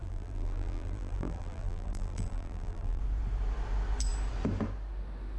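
A few light clicks and metallic clinks from the parts of a disassembled Indigo Madai 1000 spinning reel being handled: the spool, the rotor and bail arm, and the handle. The clearest clink comes about four seconds in, with a short high ring. A steady low rumble runs underneath.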